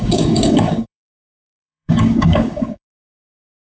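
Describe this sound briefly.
Computer keyboard and mouse clicking in quick runs, picked up by the desk microphone. The sound is chopped into three bursts by a noise gate, with dead silence between them.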